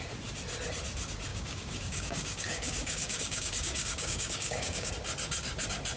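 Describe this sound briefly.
A pen scribbling on paper, faint and scratchy, in quick back-and-forth strokes as a drawing is coloured in.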